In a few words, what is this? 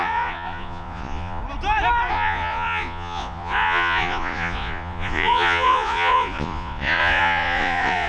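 shouting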